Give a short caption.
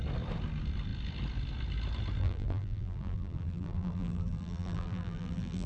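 Toyota FJ Cruiser's 4.0-litre V6 engine pulling the truck along a dirt track over a steady rumble, its pitch rising and falling with the throttle.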